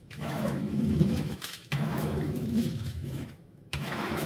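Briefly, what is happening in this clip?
A hand rubbing and sweeping over a glossy diamond painting canvas, pressing it flat to smooth out the creases.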